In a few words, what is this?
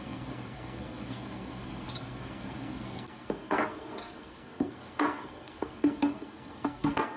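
dishes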